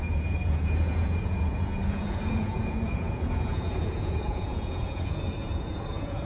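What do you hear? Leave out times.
Passenger railcars rolling slowly past with a steady low rumble.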